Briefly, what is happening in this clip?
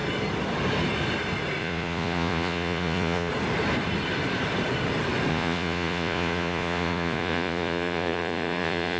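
Passenger train hauled by an EP1M electric locomotive passing at speed close by: a loud, steady rush and clatter of coach wheels over the rails.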